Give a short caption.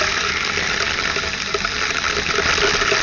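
A fire hose spraying water with a loud, steady hiss, over a fire pump engine running steadily.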